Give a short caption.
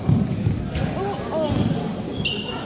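A basketball bouncing on a hardwood indoor court during live play, repeated thumps echoing in a large hall, with players' voices calling out.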